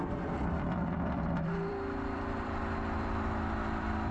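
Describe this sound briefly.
Exhaust of a BMW 340i's turbocharged B58 inline-six with a catless downpipe, valves open, pulling at light to medium throttle: the note climbs in pitch through each gear and drops at several upshifts. A few bursts of crackling burbles come when the throttle is lifted.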